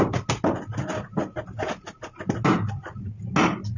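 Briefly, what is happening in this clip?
Hammer striking a wooden frame: scattered knocks.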